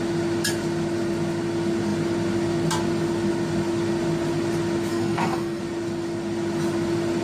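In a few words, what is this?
cooking utensils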